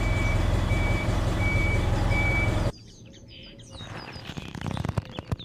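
Vehicle engine rumble with a reversing beeper: four beeps about two-thirds of a second apart, the whole sound cutting off suddenly about two and a half seconds in. Then quieter birdsong with light clicks and rustles.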